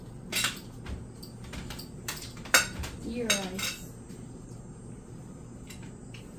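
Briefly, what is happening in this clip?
Metal utensils clinking and knocking against dishes, in scattered irregular strikes.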